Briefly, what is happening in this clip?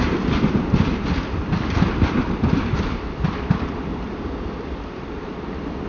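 Skånetrafiken X61 electric multiple unit rolling past, building up as it approaches and fading as it goes. Its wheels click rapidly over rail joints and points, with a steady low hum and a few brief high-pitched wheel squeaks while it is closest.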